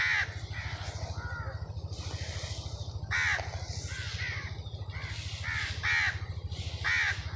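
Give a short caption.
A crow cawing.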